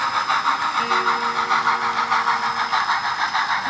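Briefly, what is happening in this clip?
Rhythmic chugging from a model steam locomotive's sound.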